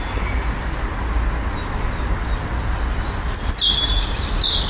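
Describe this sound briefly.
Songbirds singing in short separate phrases, several in turn, with a thin high note repeated steadily throughout, over a low steady rumble.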